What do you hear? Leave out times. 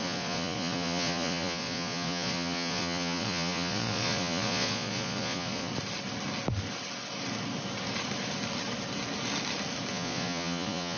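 Shielded metal arc (stick) welding with a 5/32-inch E8010 electrode at 130 amps: the steady crackle and hiss of the arc running the hot pass on a pipe joint. After a couple of short clicks.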